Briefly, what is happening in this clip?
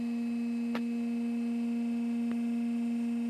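A saw blade tensioning machine: light metallic clicks and knocks as the gang saw blade and levers are worked, over a faint high whine.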